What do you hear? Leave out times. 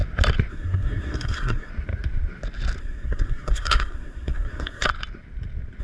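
Handling noise from a hand-held GoPro carried at walking pace.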